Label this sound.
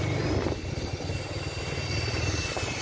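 motorcycle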